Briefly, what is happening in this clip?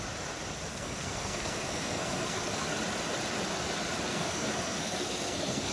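Heavy hail pouring down.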